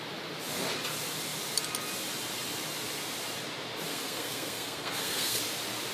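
Steady hiss of shop background noise, with a few light clicks and one sharp click near the end as a gas lift strut is snapped onto its mount on a plastic storage box lid.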